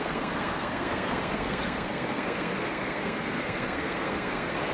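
A waterfall's white water rushing down over rocks close by: a loud, steady, unbroken noise.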